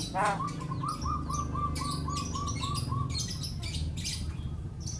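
Javan myna (jalak kebo) calling: a quick run of about a dozen short, evenly repeated notes, about four a second, with sharp high chirps scattered through the call.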